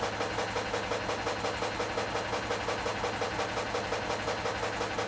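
1951 Lister stationary diesel engine running steadily on waste vegetable oil, with an even, regular chug over a constant hum.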